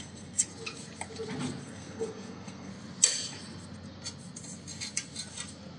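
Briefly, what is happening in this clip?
Light metallic clicks and clinks of hand tools and parts being handled.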